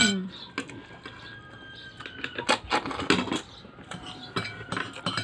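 Metal spoons clinking and tapping against a glass plate and dishes: a run of small irregular clicks, some ringing briefly.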